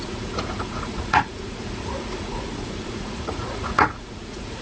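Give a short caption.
Light clicks and taps from handling a small circuit board and its wires on a tabletop.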